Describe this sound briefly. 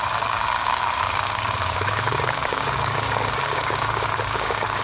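Miniature Dongfeng-style diesel engine model running steadily with a rapid knocking rattle and a low hum, driving a belt-driven mini water pump. Water from the pump outlet splashes into a puddle.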